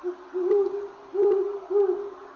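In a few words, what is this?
hooting sound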